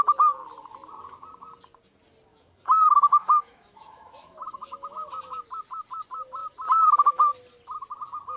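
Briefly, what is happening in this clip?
Zebra dove (local perkutut) cooing in repeated phrases of quick stuttering notes.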